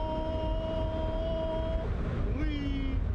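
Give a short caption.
Cabin sound of a C6 Corvette Z06's 7.0-litre V8 under hard acceleration.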